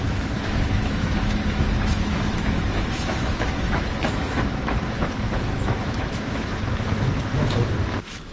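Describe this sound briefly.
Footsteps of a person walking on stone and gravel paving, a series of short steps over outdoor background noise.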